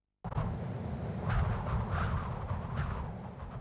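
Wind blowing over the microphone: a steady low rumble with rushing noise and a few stronger gusts, starting abruptly half a second in.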